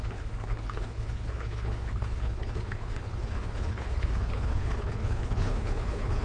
kyoto - scent of rain and honeyed old wood
Kyoto, Kyoto Prefecture, Japan, 31 October 2014, 20:21